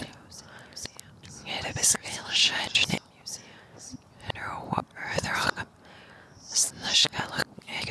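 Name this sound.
whispering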